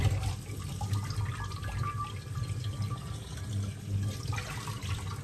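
Kitchen tap running cold water over a whole parboiled chicken into a stainless steel sink, splashing off the bird and a plate below as it is rinsed inside and out. The water stops right at the end.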